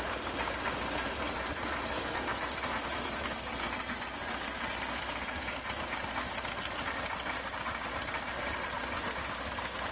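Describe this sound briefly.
International AS06 tractor engine running steadily at a constant speed.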